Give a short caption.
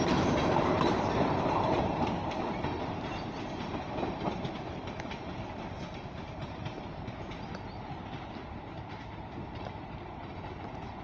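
Freight train of tank cars and covered hoppers rolling past at close range: a steady rumble with the wheels clicking over the rail joints.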